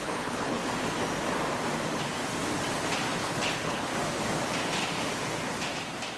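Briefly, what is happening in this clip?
Factory production-line machinery running.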